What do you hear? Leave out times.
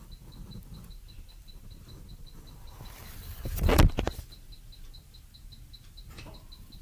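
Irregular dull thumps and knocks.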